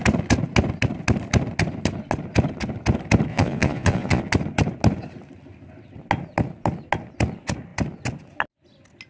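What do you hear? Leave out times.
Stone pestle pounding chilies, garlic and salt in a stone mortar.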